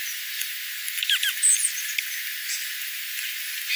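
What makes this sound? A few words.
songbird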